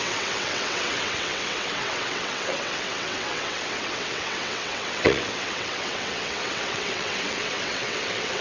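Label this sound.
air noise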